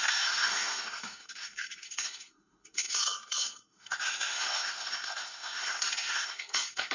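Ice cubes rattling and crunching as a plastic scoop digs through a tub of ice, twice for a couple of seconds each, with a few ringing clinks of cubes dropping into a glass about two and a half seconds in.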